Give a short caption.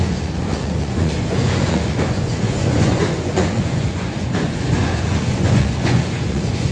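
A 71-605A tram running along the line, heard from inside its passenger saloon: a steady low rumble of steel wheels on rail, with scattered clicks and knocks as the wheels pass over rail joints.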